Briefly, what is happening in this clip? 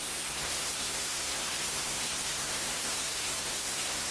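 Loud, steady static hiss, brightest in the treble, broken by abrupt dead-silent dropouts.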